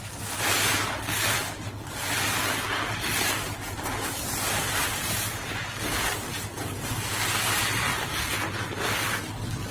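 Soapy kitchen sponge squeezed and kneaded by gloved hands in a tub of thick suds, squishing water and foam in repeated swells.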